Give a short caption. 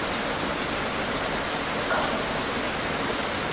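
Steady rain falling: a dense, even hiss with a few louder drop hits here and there.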